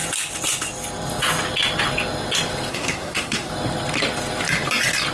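Pepper mill grinding over a plastic mixing bowl, then a utensil stirring the egg mix in the bowl with scattered, irregular clicks and taps.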